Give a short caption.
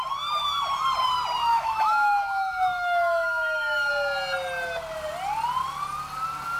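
Several fire engine sirens sounding at once, their wails overlapping as each rises and falls in pitch, with short bursts of rapid yelp. Truck engines run underneath.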